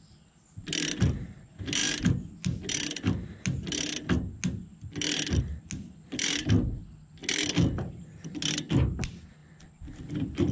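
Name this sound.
ratchet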